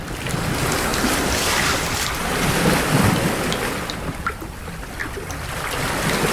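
Wind buffeting the microphone over small waves lapping at a harbour pier, with a few faint clicks.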